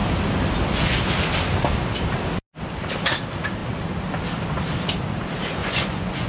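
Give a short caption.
Steady wind rushing across the microphone, with scattered light clicks and knocks.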